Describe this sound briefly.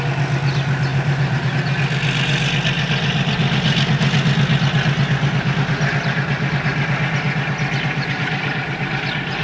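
Alco RS-8 diesel locomotive of OSE class A.201 working hard as it pulls a passenger train away, its engine running with a steady pulsing hum that fades as the train draws off.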